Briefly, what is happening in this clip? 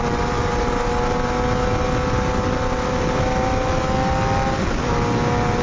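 Suzuki GSX-R 1000 inline-four engine running at high revs on the move, with steady wind rush on the microphone.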